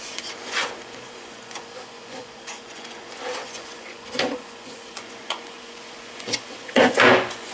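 Light clicks and taps of hands handling the opened plastic housing of an electric shower, with two sharper clicks about seven seconds in as a screwdriver works at the heating element's terminal.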